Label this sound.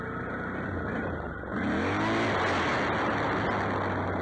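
ATV engine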